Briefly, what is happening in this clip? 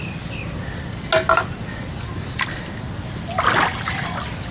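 Water poured from a plastic bottle trickling and splashing into a basin holding freshly caught fish.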